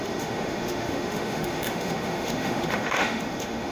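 Close-up eating with the hands: small wet mouth clicks and chewing noises over a steady background hiss, with one short, louder smack about three seconds in.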